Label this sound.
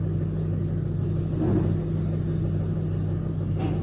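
hum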